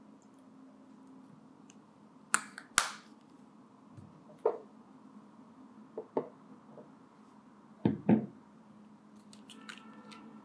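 A scattering of sharp clicks and light knocks, about eight in all, from small containers and utensils being handled while D-panthenol is measured into a glass beaker. The loudest pair comes about two and a half seconds in, and a double knock follows about seven and a half seconds in, over a faint steady low hum.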